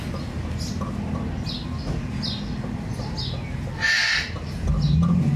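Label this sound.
bird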